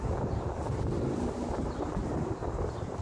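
Wind buffeting the microphone: a gusty, uneven low rumble.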